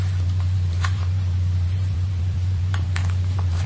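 A few faint clicks and taps as a small black presentation box is handled and its lid lifted open, over a steady low hum.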